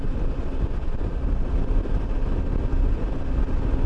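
Riding noise from a 2020 Suzuki V-Strom 650 motorcycle at steady highway speed. A low wind rumble on the microphone dominates, with the 645 cc V-twin engine running steadily underneath.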